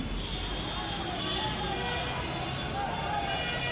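A Tata state-transport bus running close by in a crowded street, its engine a low rumble most noticeable at the start, with scattered crowd voices.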